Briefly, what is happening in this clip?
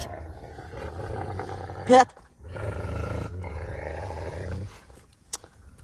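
Two wolves growling at each other in a squabble over jealousy, in two long, low stretches with a couple of short sharp sounds between them.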